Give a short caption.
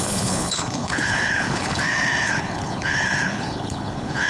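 A crow cawing repeatedly.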